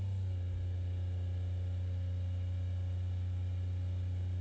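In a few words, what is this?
truck engine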